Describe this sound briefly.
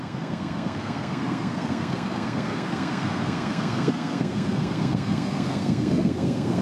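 Heavy surf breaking and washing along the shore in a steady rush, with wind buffeting the microphone.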